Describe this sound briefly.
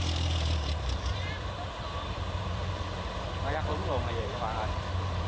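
Kubota DC70 combine harvester's diesel engine running steadily under load as it cuts and threshes rice.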